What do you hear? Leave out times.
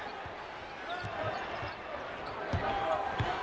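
A basketball bounced on the hardwood court, a few irregular thumps, over the steady murmur of the arena crowd.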